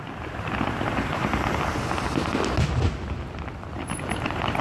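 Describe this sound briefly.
Fireworks display: shells bursting with sharp bangs over a continuous crackle and rumble.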